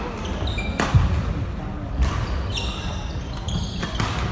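Badminton rally: three sharp racket strikes on a shuttlecock, with short high squeaks of court shoes on the wooden floor between them.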